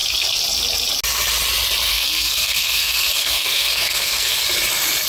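Pieces of river fish frying in hot oil in a steel wok, a steady sizzle that grows a little louder just over a second in.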